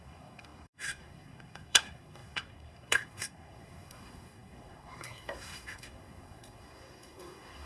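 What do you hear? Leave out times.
Kitchen knife cutting paneer on a steel plate, the blade knocking the metal in scattered sharp clicks and clinks.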